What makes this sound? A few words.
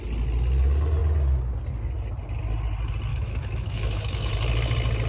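SUV engine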